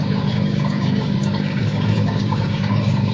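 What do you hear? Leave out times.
Light water sounds from shallow water in a plastic tub over a steady low hum.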